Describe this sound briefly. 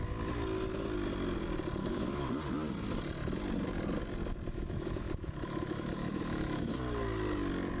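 Dirt bike engine revving up and down over and over as it is ridden over rough trail.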